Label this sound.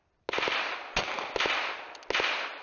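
pistol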